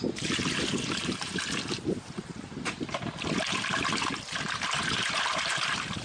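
Water splashing and sloshing in a stainless steel bowl as a hand swishes sliced broccoli in it to wash it, in two spells, the second longer, over dull low knocks.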